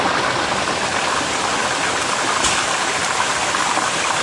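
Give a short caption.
Shallow rocky stream running steadily over stones, an even rushing of water.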